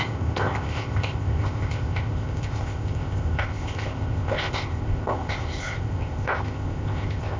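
Wooden spatula stirring thick chicken curry in a large metal pot, with scattered light knocks and scrapes of the spatula against the pot, the sharpest about two-thirds of the way through, over a steady low hum.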